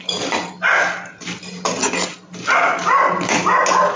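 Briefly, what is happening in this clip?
Steel spoon stirring okra pieces in a non-stick kadai, clinking and scraping against the pan in quick, irregular strikes.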